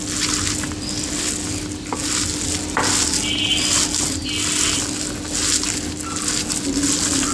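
A gloved hand kneading a moist pakora mixture of grated potato, onion, spices and gram flour in a ceramic bowl: irregular squishing and crackly rustling, with a sharper click about two and a half seconds in. A faint steady hum runs underneath.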